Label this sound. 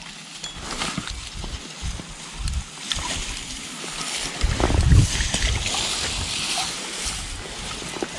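fish splashing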